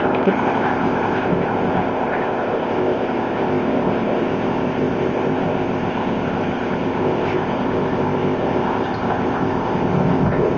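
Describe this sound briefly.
Liebherr 944 C hydraulic excavator's diesel engine running steadily under load with the hydraulics working, while the bucket rakes and breaks brick rubble with irregular crunching and clattering of masonry.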